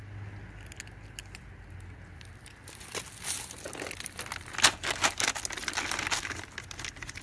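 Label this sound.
food bag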